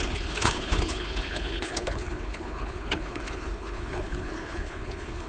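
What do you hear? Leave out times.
Steady electrical hum and hiss.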